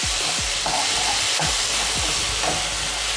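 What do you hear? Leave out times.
Chopped tomatoes, bell peppers and onions sizzling in a granite-coated pot while being stirred with a wooden spoon.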